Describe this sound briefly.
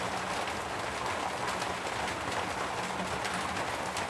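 Rain falling on an asbestos fibre-cement roof: a steady, dense patter of drops.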